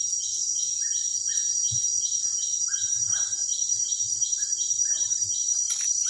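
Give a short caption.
Tropical rainforest insect chorus: a steady high-pitched shrill.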